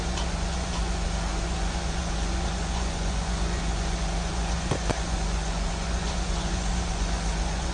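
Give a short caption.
A steady low mechanical hum.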